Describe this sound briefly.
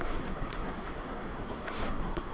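PenBBS 480 fountain pen nib writing on crinkled Tomoe River paper: faint scratching with scattered light ticks as the nib moves and lifts.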